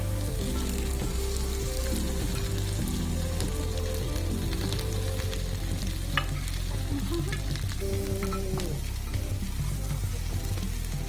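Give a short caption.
Cabbage, pork and yakisoba noodles sizzling on a hot teppan griddle while two metal spatulas scrape and toss them, with a few sharp clinks of the spatulas on the steel.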